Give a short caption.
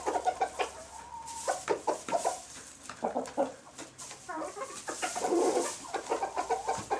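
Chickens clucking, in bouts of low, rapidly repeated calls with quieter gaps between.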